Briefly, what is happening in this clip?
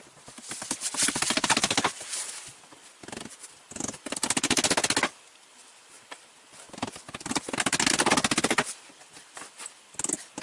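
Sped-up time-lapse audio: bursts of squeaky, chipmunk-like chatter from fast-forwarded voices and assembly noises, in uneven spurts with short pauses.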